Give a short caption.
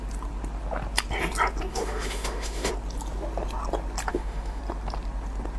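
Close-up eating sounds: wet chewing, smacking and sticky squelches of gloved hands squeezing soft meat coated in chili oil sauce, as irregular short clicks throughout. A steady low electrical hum runs beneath.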